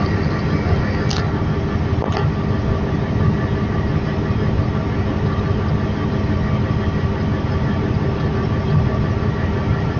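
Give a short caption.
Diesel engine of a large off-highway haul truck running at a steady idle, heard from inside the cab.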